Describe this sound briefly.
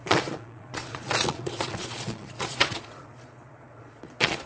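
Paper sheets rustling and being shuffled as they are pulled from behind a wooden furniture frame, with about ten sharp scrapes and knocks against the wood, over a steady low hum.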